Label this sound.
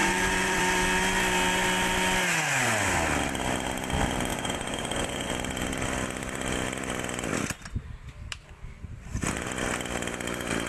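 brush cutter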